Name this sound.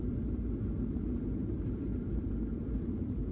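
airplane cabin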